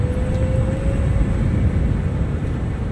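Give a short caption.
Low, steady rumble of city street traffic.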